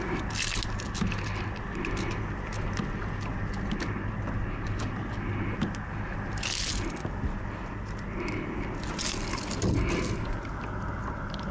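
Handling noises as a hooked fish is brought in and handled on a kayak: scattered clicks and rattles, a few short rushes of noise, and one loud knock about nine and a half seconds in.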